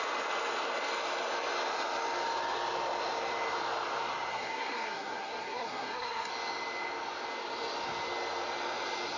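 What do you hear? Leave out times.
Jet airliner's twin turbofan engines at climb power: a steady rush of noise with a whine.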